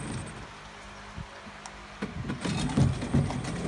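Mariner 8 HP (Yamaha-built) two-cylinder two-stroke outboard idling, then shut off about half a second in and running down. After a single knock, it is pull-started a little after two seconds and catches at once, settling back to a steady idle; a sign of an easy-starting motor in good tune.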